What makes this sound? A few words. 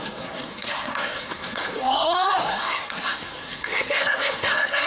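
hockey players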